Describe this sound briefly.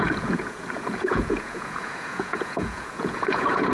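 Sea water sloshing and splashing around a river board at the waterline.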